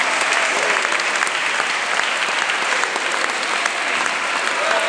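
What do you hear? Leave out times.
Long, steady applause from a crowd, dense even clapping with scattered voices among it.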